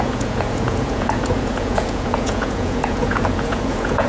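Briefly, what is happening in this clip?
A young kitten suckling milk from a feeding bottle's nipple.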